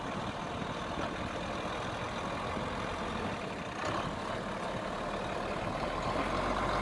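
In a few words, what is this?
tractor engine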